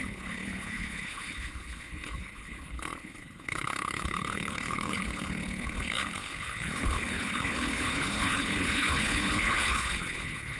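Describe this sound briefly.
Motocross bike engine heard from an onboard camera.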